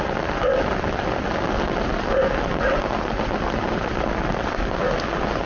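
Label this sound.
footsteps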